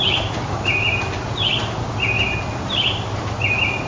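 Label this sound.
songbird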